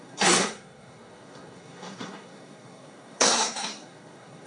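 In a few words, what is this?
clatter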